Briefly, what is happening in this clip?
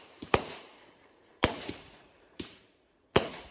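Aerial fireworks going off in quick succession.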